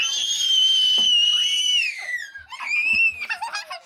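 A young girl's high-pitched playful scream, held for about two seconds and dropping at the end, followed by a shorter squeal about three seconds in.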